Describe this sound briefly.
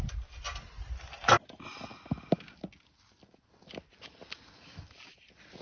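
A spirit level and a pencil scraping and tapping against a concrete-block wall while a line is marked out.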